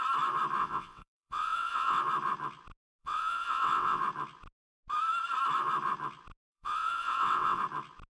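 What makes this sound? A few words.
horse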